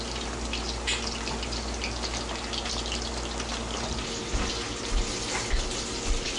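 Small banga mary fish deep-frying in a pot of hot oil: a steady crackling sizzle full of tiny pops. A few soft low thumps come in the second half.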